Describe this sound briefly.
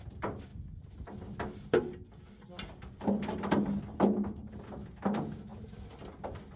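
Broken ore clattering down a steel loading chute into a mine car while a steel bar knocks and scrapes against the chute, in an irregular run of knocks and rattles.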